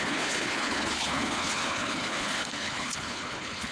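A road vehicle passing on the street: road noise that swells to a peak about a second in and fades away, with a few light clicks.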